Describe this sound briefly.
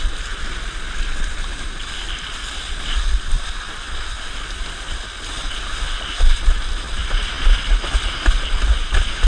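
Windsurf board sailing fast in about 16 knots of wind: water rushing and hissing along the board, with wind buffeting the microphone in a heavy low rumble.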